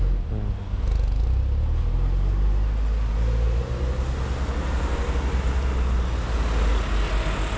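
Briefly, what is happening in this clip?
Road traffic: cars passing close by one after another, a steady rumble of engines and tyres with vehicles rising and fading as they go by.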